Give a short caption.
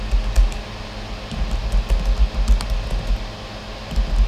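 Computer keyboard typing in short bursts with pauses between them, the keys clicking.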